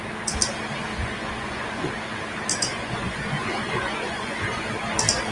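Computer mouse clicking three times, each a quick double tick of button press and release: about half a second in, about two and a half seconds in and near the end. The clicks set breakpoints in a code editor. A faint steady hum runs underneath.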